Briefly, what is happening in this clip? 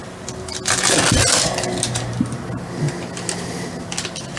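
A foil trading-card pack crinkles and crackles faintly as it is handled and torn open.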